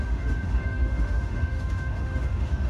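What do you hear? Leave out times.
Freight train of gondolas and tank cars rolling past at close range: a steady low rumble of steel wheels on rail, with a faint steady high whine over it.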